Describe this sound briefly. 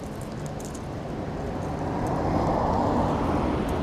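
A road vehicle approaching.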